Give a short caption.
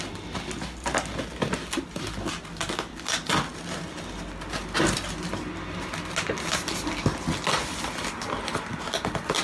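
Scissors scraping and cutting at the packing tape on a cardboard shipping box, with irregular clicks, taps and crinkles of tape and cardboard as the box is worked open; a few sharper snaps stand out.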